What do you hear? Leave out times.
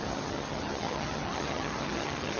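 Ocean surf: a steady wash of waves, with no single crash standing out.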